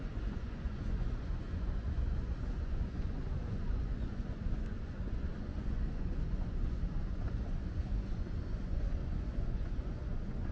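Steady low rumble of city traffic, an even drone with no single vehicle standing out.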